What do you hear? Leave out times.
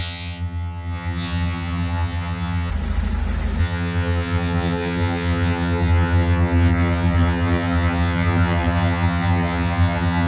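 Large diesel engine of an SMV heavy-duty forklift idling steadily, a deep even hum.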